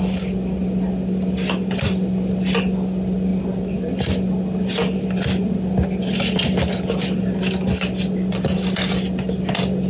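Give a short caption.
A deck of playing cards being handled and shuffled: irregular sharp snaps and clicks of the cards, with a few brief papery riffles, over a steady low hum.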